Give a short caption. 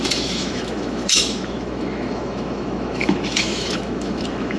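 A knife slicing through cooked octopus tentacles on a bamboo cutting board, held with a fork: a handful of sharp, irregular clicks and knocks as the blade and fork tines meet the board.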